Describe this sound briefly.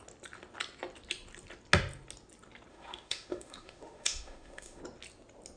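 Close-miked chewing with frequent wet mouth clicks and smacks from a person eating.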